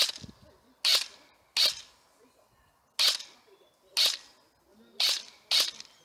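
Airsoft gun fired in single shots, about eight sharp cracks at uneven intervals of roughly a second.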